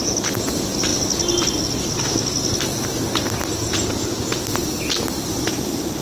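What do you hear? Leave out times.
Footsteps crunching on a loose gravel-and-stone dirt road at a walking pace, over a steady high buzzing of insects.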